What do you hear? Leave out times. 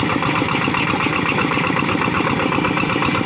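Single-cylinder diesel engine of a two-wheel hand tractor running steadily under load as it pulls through flooded paddy mud.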